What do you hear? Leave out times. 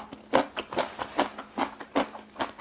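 Close-miked eating: crisp crunching and wet chewing of cubed radish kimchi (kkakdugi) and dumpling, made of many small irregular clicks and crunches.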